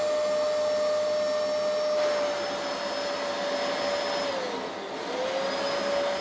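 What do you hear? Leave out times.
Vax Platinum Power Max upright carpet washer running, a steady high motor whine.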